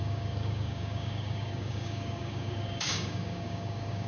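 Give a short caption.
Diesel-hauled passenger train, MTA locomotive 219, running away beneath the camera: a low steady drone that slowly fades. A few sharp clicks come through it.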